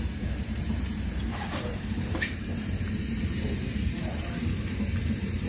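Spatula stirring wet dental stone in a flexible rubber mixing bowl: a soft, steady wet scraping and squelching, with two light clicks about one and a half seconds in.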